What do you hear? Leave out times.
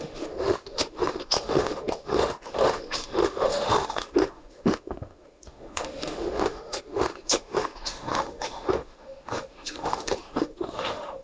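A person crunching and chewing mouthfuls of frozen green-juice ice flakes: dense runs of sharp, brittle crunches with short pauses between spoonfuls.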